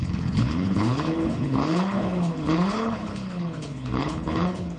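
Nissan Laurel's turbocharged RB25 straight-six running cold, its throttle blipped several times so the revs rise and fall again and again.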